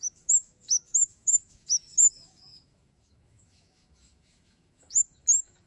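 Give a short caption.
Scarlet-headed flowerpecker (Dicaeum trochileum) calling: sharp, very high, down-slurred chirps given in five quick runs of several notes, with short pauses between the runs.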